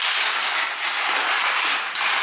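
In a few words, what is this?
paper packing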